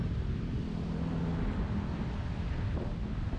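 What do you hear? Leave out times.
A motor vehicle engine passing along the road.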